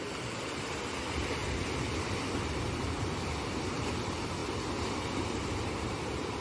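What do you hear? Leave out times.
Sea surf breaking and washing through the shallows.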